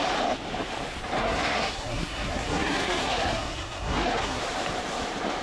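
Skis sliding and scraping over packed snow, the hiss swelling four times as the skier turns, over a steady low rumble.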